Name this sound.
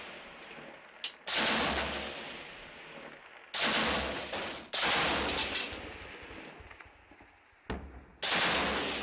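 machine gun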